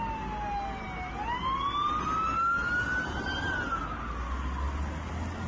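Emergency vehicle siren wailing in slow sweeps: the pitch falls, climbs again from about a second in, and starts to fall near the end. A low rumble of highway traffic runs underneath.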